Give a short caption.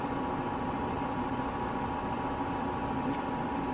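Steady background hum and hiss, like a fan or room ventilation, with a few faint clicks.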